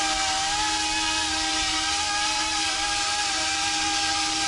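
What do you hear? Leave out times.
YUXIANG F09-S Coast Guard UH-60 scale RC helicopter hovering, its electric motors and rotors giving a steady whine. The main pitch wavers slightly up and down as the rotor speed is adjusted.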